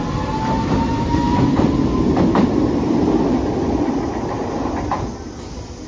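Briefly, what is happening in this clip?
Hiroden 3950-series 'Green Liner' articulated tram pulling away, its motors whining up in pitch as it gathers speed, with wheel clicks over the rail joints.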